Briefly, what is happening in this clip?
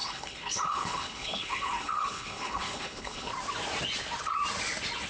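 White-bellied treepies calling during courtship.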